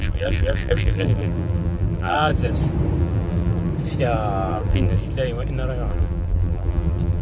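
A vehicle driving through a strong dust storm: a steady low rumble of engine, road and wind noise inside the cabin. A person's voice cries out several times over it, the longest cry about three and a half seconds in.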